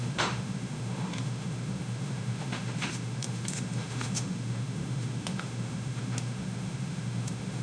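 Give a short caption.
Scattered small clicks and ticks of a precision screwdriver and tiny screws against a phone's metal mid-frame as screws are backed out, a few sharper taps among them, over a steady low hum.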